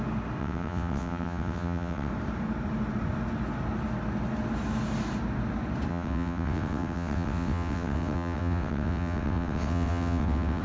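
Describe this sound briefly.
MTR Island Line M-Train electric multiple unit heard from inside a passenger car, pulling away from a station and running through the tunnel.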